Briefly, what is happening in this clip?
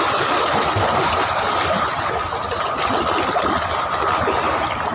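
Shallow seawater washing and trickling around shoreline rocks, a steady wash with a few small splashes and clicks.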